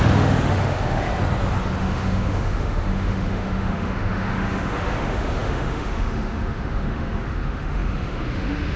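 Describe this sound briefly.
Road traffic on a busy boulevard, with a steady low engine hum underneath.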